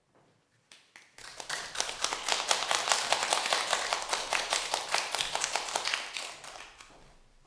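Audience applauding the end of a piano performance: a few first claps about half a second in, then steady clapping in which single claps stand out, tapering off over the last two seconds.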